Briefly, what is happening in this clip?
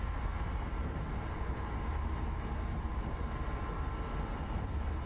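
Tokyo Metro Series 05 electric train running at a steady speed: a heavy rumble of wheels on rail with a steady faint hum over it.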